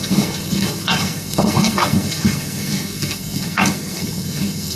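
Wooden spatula stirring chicken in a creamy melted-cheese sauce in a ceramic-coated frying pan: irregular scrapes and taps against the pan, a few of them sharper, over a faint sizzle from the still-hot sauce.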